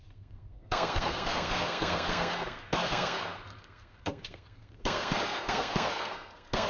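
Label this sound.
pistol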